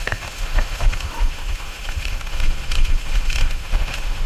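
Mountain bike rolling over a bumpy dirt path, heard from a handlebar-mounted camera: a steady low rumble with irregular clicks and rattles from the bike over the bumps.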